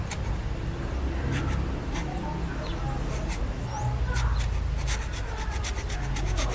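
Hacksaw blade scraped across a small piece of plywood, scoring shallow scratches to key the surface for glue: a few scattered strokes, then a quick run of about seven strokes a second from about four and a half seconds in.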